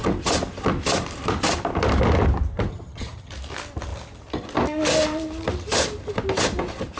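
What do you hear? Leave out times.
Irregular clicks, knocks and rustles of hands working with cabbages during kimchi-making.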